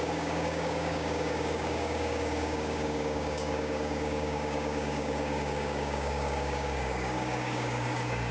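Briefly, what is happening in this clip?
Chevrolet C7 Corvette Stingray's 6.2-litre LT1 V8 idling just after a start, a steady low rumble.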